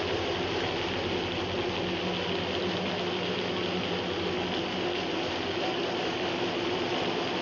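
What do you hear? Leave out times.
Şahveli 3B-45 tilting hummus machine running loud and steady, its motor and blades grinding boiled chickpeas into hummus in the closed bowl.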